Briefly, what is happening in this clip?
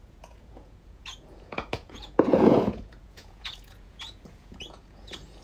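A person chewing food close to the phone's microphone.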